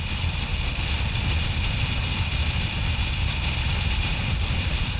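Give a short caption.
Motor scooter riding at expressway speed: its engine and tyre noise mixed with a heavy wind rumble on the action camera's microphone.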